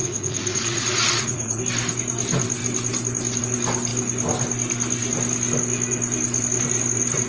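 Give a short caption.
Steady high-pitched insect trill over a low steady hum, with a few faint soft sounds of hands rubbing and pressing on an oiled bare back.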